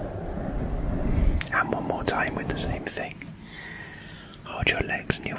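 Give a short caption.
A soft-bristled brush stroked over a foam microphone windscreen.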